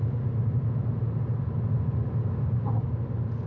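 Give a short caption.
Steady low rumble of a car in motion, heard from inside the cabin: tyre, wind and engine noise at motorway speed.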